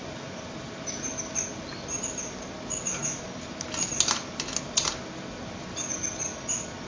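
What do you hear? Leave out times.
Canary nestlings about eleven days old giving faint, thin, high-pitched peeps in short irregular clusters, with a few soft clicks among them.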